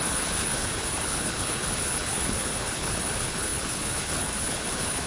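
Light rain falling as a steady even hiss, with a high-pitched insect trill, briefly broken every fraction of a second, running over it.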